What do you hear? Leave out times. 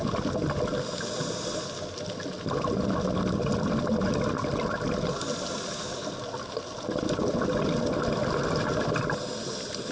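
Underwater noise heard through a diver's camera: a continuous churning wash of water.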